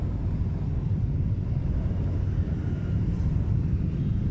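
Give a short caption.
Slow, jammed street traffic heard from a motorcycle: a steady low engine rumble from the bike and the jeepneys alongside.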